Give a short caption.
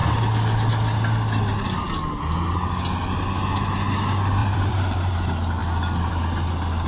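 Heavy diesel engine of earthmoving machinery.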